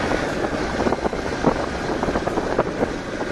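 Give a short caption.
Hero XPulse 200 4V's single-cylinder engine running steadily at low road speed, with frequent short knocks and clatter as the bike rides over a rough, stony dirt track.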